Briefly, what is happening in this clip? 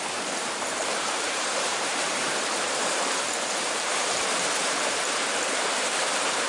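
A set of small waves washing onto a pebbly, rocky river shore.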